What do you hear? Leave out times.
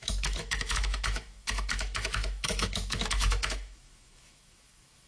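Typing on a computer keyboard.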